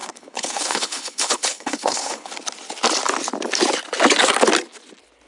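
A cardboard box and its packaging are handled and opened, making irregular rustling, crinkling and scraping that stops about four and a half seconds in.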